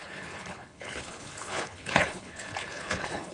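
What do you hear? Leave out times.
A metal spoon stirring grated beetroot salad dressed with mayonnaise in a glass bowl: a run of uneven, wet mixing strokes.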